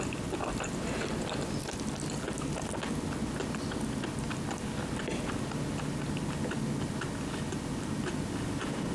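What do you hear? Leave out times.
A person eating rice and chicken by hand, chewing with many small clicks and scrapes of fingers and food against a plate.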